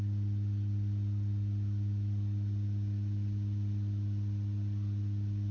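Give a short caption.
Steady, unchanging drone of an aircraft's engines heard from inside the cabin in flight: one loud deep hum with fainter higher tones above it.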